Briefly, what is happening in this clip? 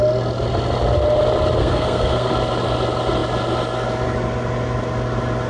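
Inline duct blower motor, 120-volt, switched on.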